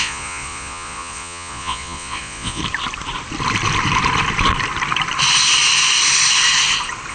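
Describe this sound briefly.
Scuba regulator breathing heard underwater: three loud rushes of exhaled bubbles.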